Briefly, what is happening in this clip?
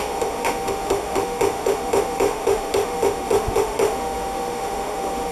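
Hammer tapping a wooden block held against a motorcycle's handlebar riser clamp.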